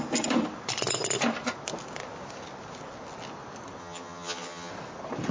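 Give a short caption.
Ratchet wrench clicking in quick runs, with metallic clinks, as the bolts holding the snowblower's front and rear halves together are undone.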